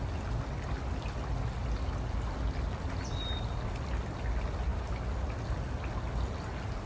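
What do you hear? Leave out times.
Steady outdoor hiss and low rumble.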